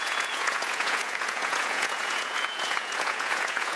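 Large indoor audience applauding steadily, with two high whistles held about a second each, one at the start and one about two seconds in.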